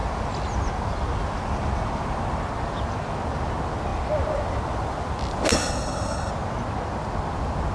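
A golf club striking the ball on a full swing: a single sharp crack about two-thirds of the way through, over faint low background noise.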